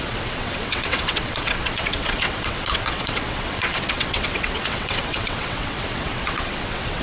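Bluebird nestlings begging as the adult feeds them: a quick run of faint, high, clicking chips that starts about half a second in, thins out, and returns briefly near the end.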